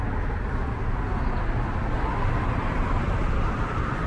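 Street traffic noise: a steady low rumble, with a passing vehicle's tyre hiss swelling in the middle and fading near the end.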